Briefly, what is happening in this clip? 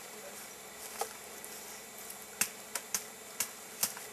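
Wooden shelter poles being lashed together by hand.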